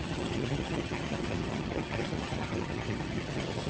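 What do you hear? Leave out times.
Konark Express passenger train running on the track: a continuous rumble of wheels on rail with a clickety-clack from the rail joints.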